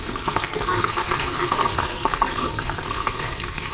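Potato-starch-coated chicken deep-frying in hot oil in a small saucepan: a steady sizzle with light crackles.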